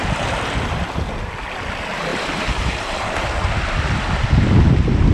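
Small sea waves washing and splashing against a rocky, barnacle-covered shoreline, with wind buffeting the microphone, heavier in the last second or so.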